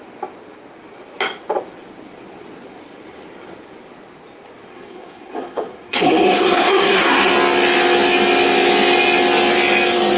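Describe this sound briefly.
A few light knocks as wooden strips are handled on a workbench.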